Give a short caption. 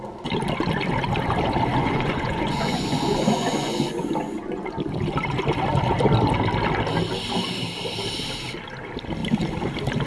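Scuba diver breathing through a regulator underwater.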